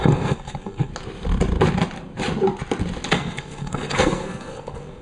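Taped cardboard shipping box being handled and opened: rustling and scraping of cardboard and packing tape, with sharp knocks at the start and about three seconds in.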